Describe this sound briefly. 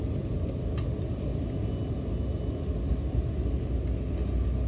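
Cabin noise of an Embraer 175 rolling on the ground: a steady low rumble from its two General Electric CF34 turbofans and the wheels on the pavement, heard through the fuselage.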